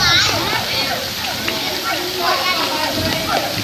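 Steady hiss of rain falling on a flooded street, with faint voices in the background and a brief high-pitched voice near the start.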